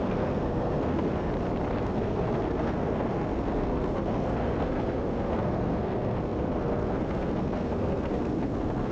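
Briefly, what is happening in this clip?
Steady wind rumble on the microphone over road noise from a moving vehicle.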